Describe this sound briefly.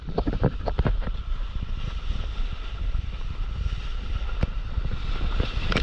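Water splashing and rushing around a surfboard, with wind buffeting the microphone.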